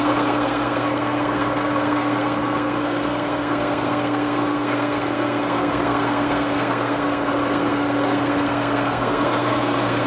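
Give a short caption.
Drill press running at low speed while a Harbor Freight step drill bit cuts into thin-walled rectangular steel tubing, lubricated with cutting oil. It is a steady mechanical hum, and a higher tone in it fades away late on.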